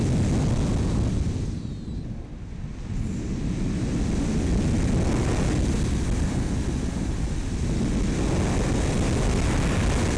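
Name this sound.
wind noise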